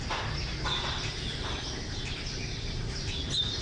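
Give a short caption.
Outdoor dawn ambience.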